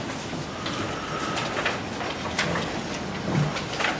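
A quiet room with a few faint ticks and soft handling noises, like small movements at a lectern.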